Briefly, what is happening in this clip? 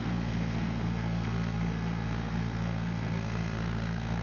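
Ferguson FE35 tractor engine running steadily at an even, unchanging speed.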